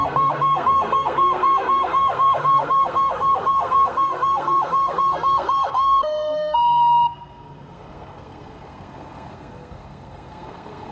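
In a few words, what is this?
fire truck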